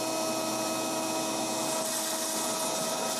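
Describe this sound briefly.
CNC router spindle running with a steady high whine while its bit carves expanded polystyrene foam.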